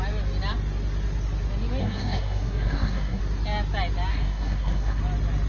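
A steady low drone of an engine running nearby, even in level throughout, with quiet talking over it.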